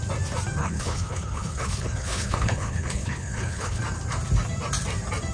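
Labrador retriever puppy panting, with scattered light clicks over a steady low hum.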